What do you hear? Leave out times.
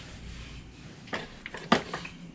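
Kitchen utensils being handled on a countertop.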